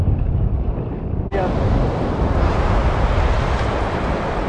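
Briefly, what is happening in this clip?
Ocean surf washing on the beach and wind on the microphone, a steady rush of noise.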